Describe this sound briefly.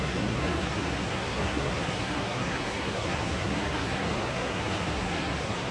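Mountain stream rushing and cascading over boulders in a steady, unbroken rush of water.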